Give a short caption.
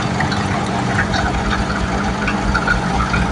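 Jura automatic espresso machine brewing: a steady low hum while espresso trickles from its twin spout into a cup.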